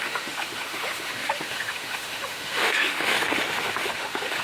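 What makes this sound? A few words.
newspaper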